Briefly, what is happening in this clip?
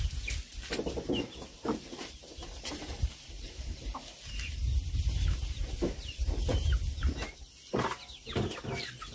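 Chickens clucking off and on in short scattered calls.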